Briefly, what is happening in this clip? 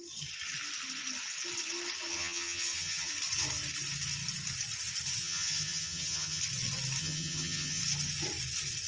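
Rava bun dosa batter sizzling in hot ghee in a small kadai. A few clicks and knocks come first.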